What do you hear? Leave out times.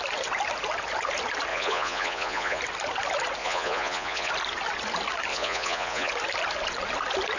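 Yamano M-I2L ultrasonic mist maker running under water in an aquarium: a steady fizzing, spattering trickle of many tiny droplets as the disc churns the surface into fog.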